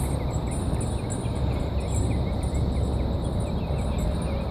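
Outdoor ambience of insects chirring steadily, with a low steady rumble underneath.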